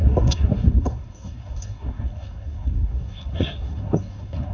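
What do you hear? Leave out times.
Indistinct distant voices over a steady low rumble.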